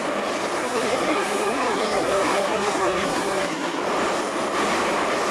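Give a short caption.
Moscow Metro 81-717/714 train running, heard from inside the car: a steady, loud rumble of wheels on the rails, with scattered clicks as the wheels cross rail joints.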